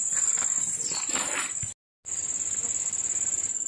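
Insects singing in one steady high-pitched drone, with a few soft footsteps on a dirt path in the first two seconds. The sound cuts out completely for a moment about halfway through.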